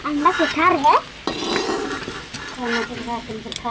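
Metal spatula scraping and clinking against a steel kadhai and plate as fried boiled eggs are lifted out of the oil, with a sharp click about one and a half seconds in. Voices are heard in the background.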